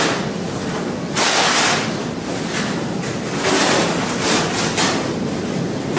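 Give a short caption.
Large soft fabric costume pieces swung and shaken, making swishing, rustling swooshes.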